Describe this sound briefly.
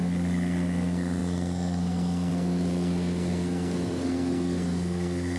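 Twin Rolls-Royce Dart turboprops of a Hawker Siddeley HS.748 running steadily during the climb after takeoff, heard inside the cabin.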